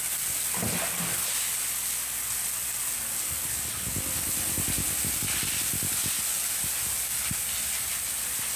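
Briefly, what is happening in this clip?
Water spraying from a garden hose nozzle, a steady hiss.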